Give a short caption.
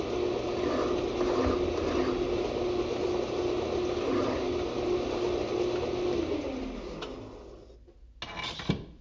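Grizzly G0602 bench lathe running with its spindle turning a metal workpiece while a hand file is held against the spinning part to break the edge.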